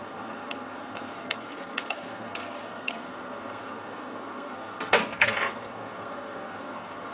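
Small taps and clicks as diced aubergine cubes are tipped and pushed out of a plastic colander onto a cloth kitchen towel, then a louder clatter of about a second, a little after four and a half seconds in, as the colander goes down into a steel sink. A steady hum runs underneath.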